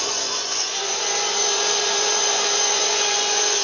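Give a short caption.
Metabo sliding miter saw running while its blade is brought down into a round wooden disc again and again, cutting a series of radial slots.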